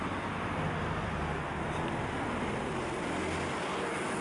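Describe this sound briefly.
Road traffic on a city street: cars driving past in a steady rush of engine and tyre noise.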